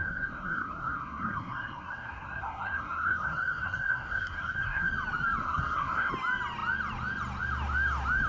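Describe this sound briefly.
2012 Pierce Velocity fire engine's siren sounding as the truck approaches, getting steadily louder: slow rising-and-falling wails alternating with fast yelps.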